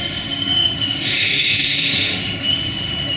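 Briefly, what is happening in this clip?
Duewag BR628 diesel multiple unit rolling slowly into the platform and stopping, its diesel engine running with a steady hum.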